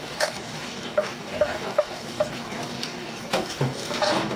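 Gopchang (intestines) stir-frying on a hot griddle: a steady sizzle, with sharp metal clicks and scrapes from the stirring several times.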